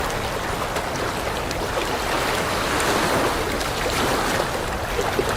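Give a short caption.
Small, gentle waves lapping on a sandy shore.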